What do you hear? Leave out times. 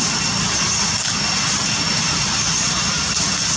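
Steady outdoor background noise: a low rumble with a faint, steady high whine above it.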